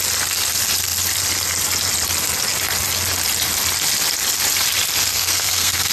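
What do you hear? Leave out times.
Cod pieces frying in hot oil.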